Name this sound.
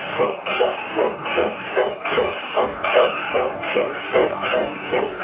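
model steam locomotive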